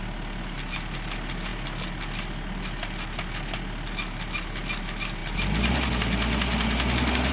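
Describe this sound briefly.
Tractor engine running steadily while powering a hydraulic sickle-bar brush trimmer on its rear arm.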